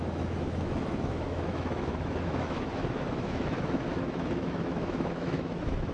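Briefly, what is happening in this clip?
Helicopter rotor and engine noise, a steady low drone under a heavy rush of wind on the microphone.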